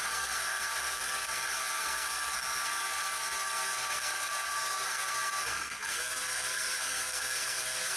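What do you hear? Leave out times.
Small electric lifting gear motor of a Huina 1573 RC dump truck, driving its metal gear train with a steady whine.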